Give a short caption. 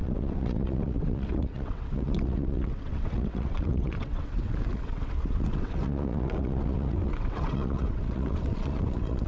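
Wind buffeting a camera microphone while mountain bikes ride down a rocky trail, with the tyres and bike knocking and rattling over the rocks.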